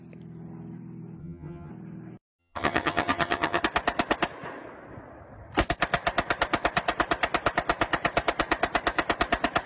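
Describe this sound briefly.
Belt-fed machine gun firing fully automatic.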